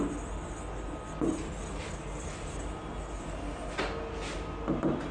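A few light taps of a stylus on an interactive touchscreen board, spaced out over a faint steady hum.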